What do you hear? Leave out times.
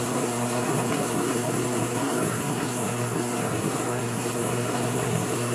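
Electric potter's wheel motor humming steadily, with a metal trimming tool scraping leather-hard clay off the base of a bowl turning on the wheel.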